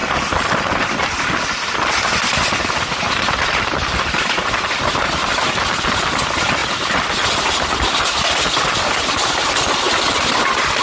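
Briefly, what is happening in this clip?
Passenger train running at speed, heard from aboard: a steady rush of wheel and track noise with irregular clatter from the wheels on the rails.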